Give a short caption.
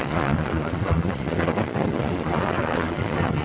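Wind rushing and buffeting over the microphone of a phone held on a moving motorbike, with road and engine noise beneath it and a few brief, indistinct voices.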